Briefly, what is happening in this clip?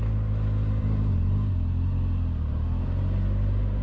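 Kawasaki ZX-6R's inline-four engine running at low road speed in traffic, a steady low engine note with road noise.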